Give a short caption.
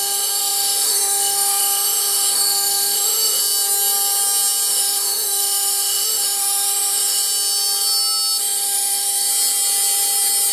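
6040 CNC router's spindle running at 11,000 rpm, a quarter-inch two-flute solid carbide spiral bit milling aluminum plate dry, with no coolant, in a light 0.25 mm cut at a very slow feed.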